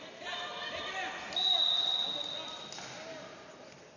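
A referee's whistle gives one long, high, steady blast starting about one and a half seconds in and fading over the next second or so. Shouting voices come before it, and a few sharp slaps follow.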